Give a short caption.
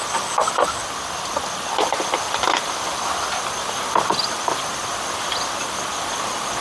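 Scattered sharp clicks and taps of a spoon against small plastic bowls and containers as they are handled, over a steady high chirring of insects.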